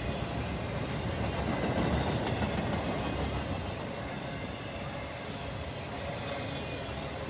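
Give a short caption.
Intermodal freight train cars carrying truck trailers and containers rolling past at speed.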